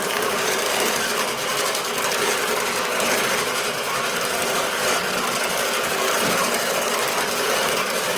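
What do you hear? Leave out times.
Sewing machine on a DIY CNC quilting frame stitching continuously, its needle running at a steady rapid rate as the frame guides it through a quilting pattern.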